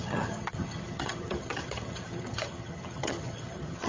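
Table tennis rally: the plastic ball clicking sharply off the rackets and the table, about eight hits in irregular quick succession.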